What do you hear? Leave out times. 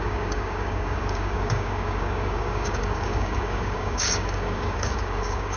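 Light metallic clicks and taps of tweezers and a soldering iron tip against a laptop motherboard while a capacitor is desoldered, about half a dozen spread out.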